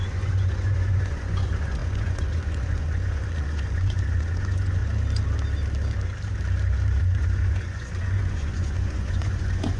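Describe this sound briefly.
Low, steady rumble of an idling engine, with a few faint scattered ticks over it.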